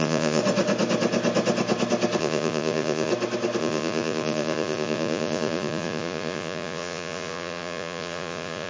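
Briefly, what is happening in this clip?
Mini lathe running at about 580 rpm with a steady motor hum.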